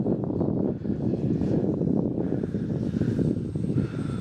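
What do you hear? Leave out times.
Electric RC model plane (a Dynam Beaver) flying overhead.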